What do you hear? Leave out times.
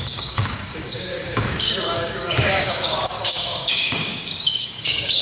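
A basketball being dribbled on a hardwood gym floor, with sneakers squeaking and players' voices calling out, all echoing in a large, mostly empty gymnasium.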